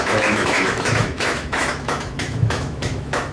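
Small audience clapping, a crowd of separate hand claps several a second.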